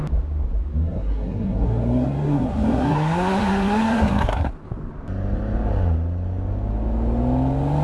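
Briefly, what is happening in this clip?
BMW M140i's B58 3.0-litre turbocharged straight-six heard at the exhaust.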